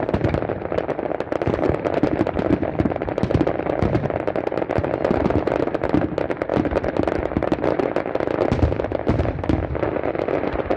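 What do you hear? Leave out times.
Fireworks display.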